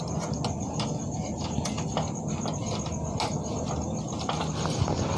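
Scattered light clicks and rattles of metal and plastic parts being handled and pushed into place in a Canon iR6000 copier's automatic document feeder, with one sharper click about three and a half seconds in.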